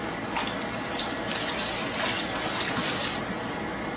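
Water splashing and sloshing in a large metal pan as two hands work wet, oil-soaked hay in it, in an irregular, steady patter.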